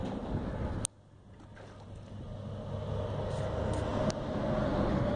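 A vehicle crossing the road bridge overhead: a rumble that swells to its loudest about five seconds in and then starts to fade. Before it, a loud rushing noise cuts off abruptly with a click about a second in.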